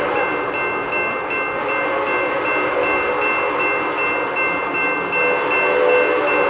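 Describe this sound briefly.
Railroad crossing bell starting up just after the signals activate and dinging steadily in rapid repeats. Under it, the chime whistle of Nickel Plate Road 765.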